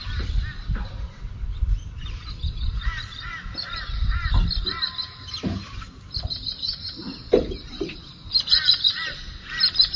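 Birds calling in fast runs of repeated chirps, busier in the second half, over a low rumble.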